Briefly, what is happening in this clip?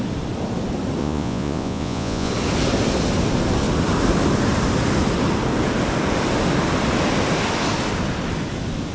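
Ocean surf breaking and its foamy wash sliding up the sand, with wind on the microphone.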